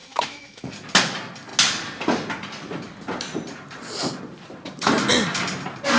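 Angora goat's hooves knocking and clattering on a stock trailer's wooden floor and steel panels as it is led in, a series of sharp thuds and rattles. Near the end a goat starts bleating loudly.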